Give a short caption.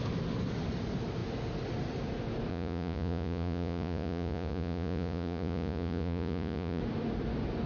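Water jets and spray in a Sonny's tunnel car wash, a steady rush drumming on the car's glass and body, muffled inside the cabin.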